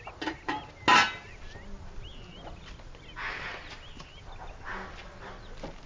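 Handling of cookware: one sharp, ringing metal clank about half a second in, then softer scraping and shuffling, with small birds chirping in the background.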